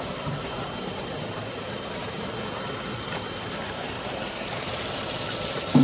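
Steady rushing noise of a tilapia tank's water system: water churning and splashing into the tanks, with a machine-like hum underneath. A short low thump about five and a half seconds in.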